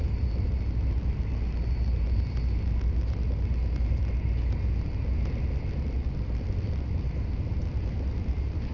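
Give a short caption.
Tokaido Shinkansen running at speed, heard inside the passenger cabin: a steady low rumble with a faint high whine that comes and goes above it.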